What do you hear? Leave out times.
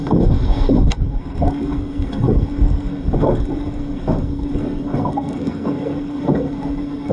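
Casting and reeling from a small aluminum boat: a baitcasting reel is cranked in, with irregular knocks and water lapping against the hull and wind on the microphone.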